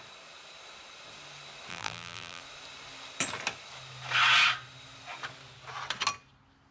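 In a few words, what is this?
tile cutter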